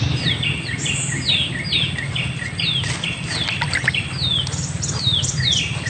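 A bird calling over and over in a quick series of short, high notes that slide downward, about two a second, over a steady low hum. A few light clicks come about two and a half to three and a half seconds in.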